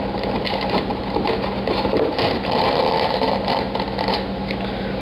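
Plastic soda bottle and string being handled as the string is pulled to length: a run of light, irregular clicks and rustles.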